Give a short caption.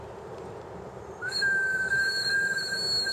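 Live-steam model of a Bavarian S 2/6 locomotive running in.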